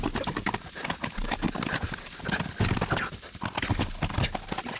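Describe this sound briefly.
Wrench working the nut on a skid steer's battery hold-down bracket: a rapid, irregular run of small metal clicks and knocks as the nut is loosened.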